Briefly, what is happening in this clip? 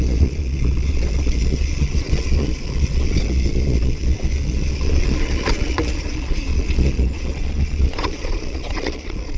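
Cross-country mountain bike descending a dirt and grass trail: a steady rumble of tyres on the ground with wind rushing over the microphone.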